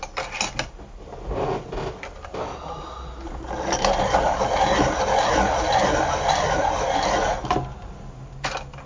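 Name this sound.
pencil sharpener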